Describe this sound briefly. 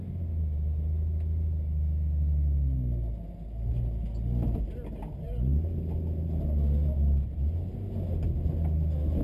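A 1960 Willys Station Wagon's engine running under load as the wagon climbs a rock ledge, the revs rising and falling several times.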